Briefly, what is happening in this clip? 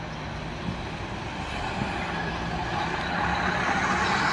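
Scania R500 V8 diesel truck with an open-pipe exhaust running at low speed.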